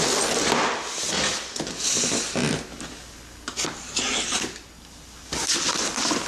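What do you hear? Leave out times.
Sealed plastic bags of Lego pieces and a cardboard box being handled, crinkling and rustling with sharp crackles, for a little over half the time.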